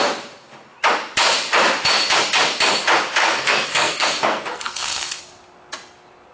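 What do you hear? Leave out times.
Fast, even hammer-on-dolly tapping on thin automotive sheet steel.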